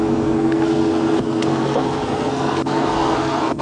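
An idling vehicle engine, a steady hum with a faint held tone over it, broken by a few faint clicks.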